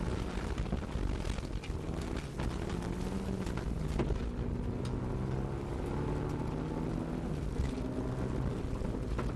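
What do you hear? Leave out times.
Turbocharged four-cylinder engine of a Mitsubishi Lancer Evolution II rally car driven hard on a gravel stage. It climbs in pitch through each gear and drops at every shift, with gravel and stones rattling against the car's underside, heard from inside the cabin.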